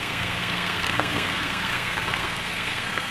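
Steady crackling hiss and low hum of an old early sound-film soundtrack during a silent pause, with scattered faint clicks.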